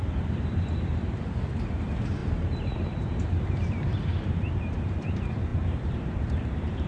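Steady low outdoor rumble, like wind on the microphone or distant traffic, with a few faint bird chirps about two and a half to four and a half seconds in.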